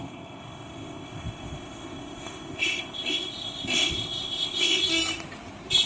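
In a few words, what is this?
car horn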